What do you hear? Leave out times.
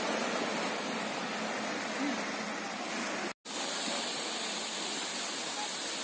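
Surf breaking and washing through the shallows, a steady rushing noise.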